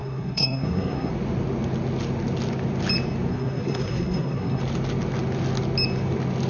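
Barcode scanner at a shop checkout beeping three times, short high beeps about two and a half to three seconds apart, over a steady low hum.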